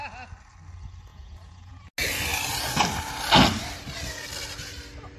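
Arrma Outcast 6S RC car's brushless electric motor revving in short wavering bursts on the roof, then, after a brief drop-out about one and a half seconds in, running hard at full throttle as the car launches off the roof, loudest just before it is airborne.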